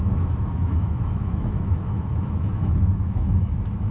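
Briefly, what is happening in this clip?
VIRM double-deck electric train running along the line, heard from the cab as a steady low rumble with occasional clicks.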